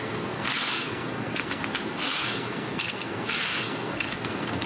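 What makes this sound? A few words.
impact wrench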